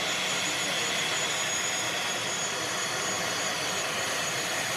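LIAT turboprop airliner's engines running on the ground, a steady rushing noise with a thin high whine held level throughout.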